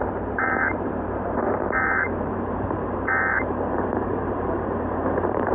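Emergency Alert System end-of-message data bursts, three short buzzy warbling tone bursts evenly spaced about 1.3 seconds apart, played through an AM radio's speaker over steady static hiss and crackle. They mark the end of the tornado warning broadcast.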